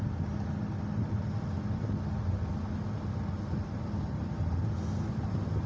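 Steady road and engine rumble heard inside the cabin of a vehicle moving at highway speed, with a faint steady hum under it.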